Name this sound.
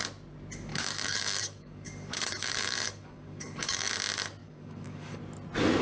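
MIG welder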